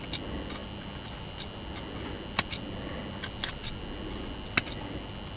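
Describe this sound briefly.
Light metallic clicks and taps of a small steel tool against an angle grinder's armature shaft and bevel gear, scattered and uneven.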